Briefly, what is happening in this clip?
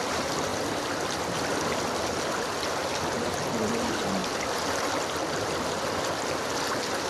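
Flowing river stream: a steady rush and babble of water.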